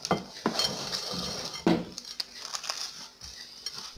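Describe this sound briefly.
Plastic cling film being pulled, crinkled and pressed down over a plate, with sharp knocks of the plate and roll against the wooden board.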